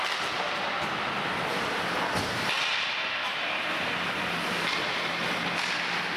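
Ice hockey play: a continuous scraping hiss of skate blades on the ice, with a few sharp clacks and knocks of sticks and puck.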